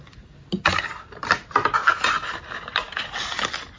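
A deck of playing cards being handled and flicked through in the hands: a quick run of crisp card snaps and rustling, starting about a second in and stopping shortly before the end.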